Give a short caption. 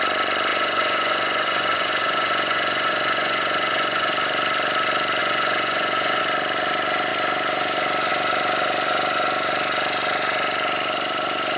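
A Soviet diaphragm air compressor running.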